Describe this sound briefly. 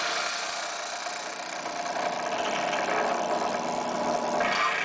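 Benchtop drill press motor running steadily, spinning a Possum Hollow Kwick Trim case trimmer as .223 brass cases are pushed up into the cutter.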